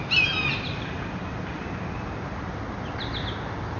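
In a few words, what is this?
dog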